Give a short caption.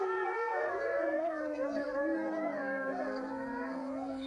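A grey wolf pack howling.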